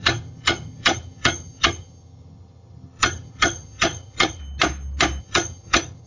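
Rapid, evenly spaced metal-on-metal hammer strikes on the end of a long steel crowbar, driving its tip against a freeze plug in the engine block to knock it loose. About five strikes, a break of over a second, then about nine more.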